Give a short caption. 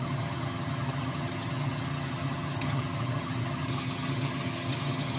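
Fried rice with diced ham, carrot and leek sizzling in a frying pan, over a steady low hum.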